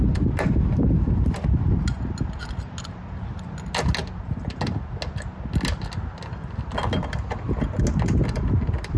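Scattered metal clicks and rattles as a hand rivnut tool is worked off a freshly set rivnut and the hardware is handled, over a low rumble.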